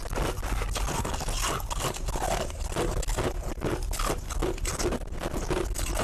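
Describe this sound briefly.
Finely crushed ice being chewed close to a lapel microphone: a dense, unbroken run of crisp crunches and crackles, with a spoon scraping through the ice.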